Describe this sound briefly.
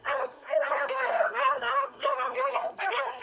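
A pack of beagle bitches baying continuously in overlapping voices. The dogs are holding wild boar at bay (au ferme).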